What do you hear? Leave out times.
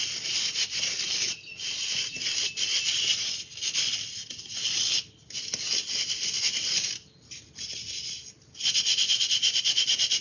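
Cake flour being sifted through a stainless steel drum sieve into a steel bowl.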